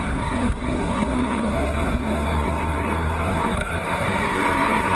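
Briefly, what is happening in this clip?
Onboard sound of a Triumph Daytona 675's three-cylinder engine at speed on a race track, under steady wind rush.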